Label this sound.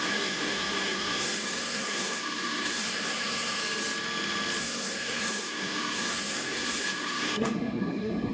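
belt grinder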